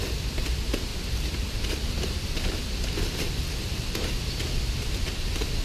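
A wooden stick raking and scraping through hot ash and charcoal in a campfire, with faint scattered ticks and crackles over a steady low rumble.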